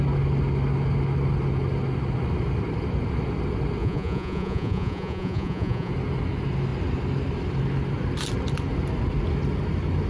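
Road traffic noise with a steady low vehicle engine hum that weakens after about two and a half seconds. A few sharp clicks come near the end.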